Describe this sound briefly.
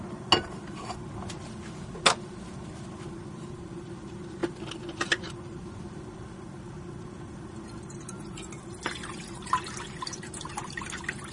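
Dark liquid poured and dribbling into a metal saucepan on a gas burner: scattered sharp clicks.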